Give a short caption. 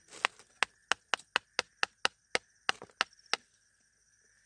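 Food being handled while a meal is served out.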